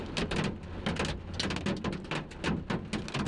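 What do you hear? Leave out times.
Hail and rain pelting the vehicle's roof and windshield, heard from inside the cab: a dense, continuous clatter of sharp impacts that never lets up.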